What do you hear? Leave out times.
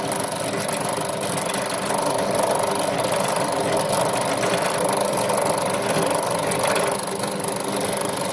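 Drill press running steadily, its bit boring through the steel tang of a knife made from an old saw blade and into the wooden handle scale beneath.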